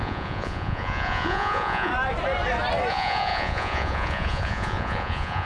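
A single sharp crack about half a second in, then several high voices shouting and cheering in overlapping calls for a couple of seconds, over a steady low wind rumble on the microphone.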